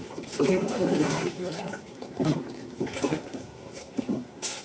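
Water running from a kitchen tap into a stainless steel sink, splashing unevenly as hands move under it.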